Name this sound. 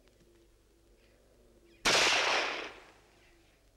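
gunshot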